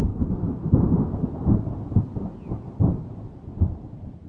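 Thunder: a low rumble that starts suddenly, rolls on in several loud peaks about a second apart, and slowly fades.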